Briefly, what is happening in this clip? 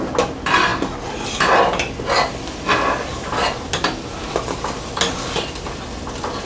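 Utensils scraping and clinking against cookware: a spoon stirring sausage gravy in a large stainless steel pot and a utensil pushing scrambled eggs around a skillet, in short irregular scrapes and taps.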